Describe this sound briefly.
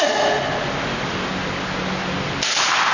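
VFC MP5K gas blowback airsoft gun fired in single shots.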